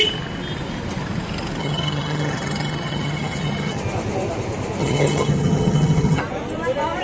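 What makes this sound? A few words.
traffic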